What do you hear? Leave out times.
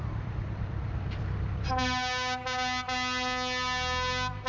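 Heavy tractor engines running with a low rumble.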